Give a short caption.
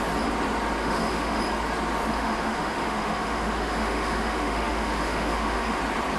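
Tokyo Metro 8000 series armature-chopper electric train running between stations, heard from inside the car: a steady rumble of wheels on rail with a constant high whine.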